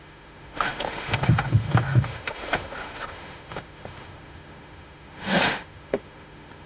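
VW Golf Mk2 turbo-diesel failing to crank on a weak battery: a cluster of clicks and a few slow, low thumps from the ignition and starter, then a short rushing noise and one last click.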